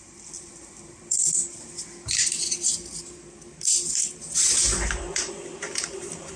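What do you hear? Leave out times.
Scattered sharp clicks and handling noises as a rocker switch on a CNC control box is flipped and a USB cable is pushed into a laptop.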